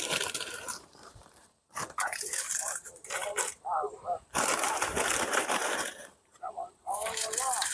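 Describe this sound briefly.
Crinkling of a plastic snack bag and crackling of corn chips being crushed by hand into a skillet, in several irregular bouts.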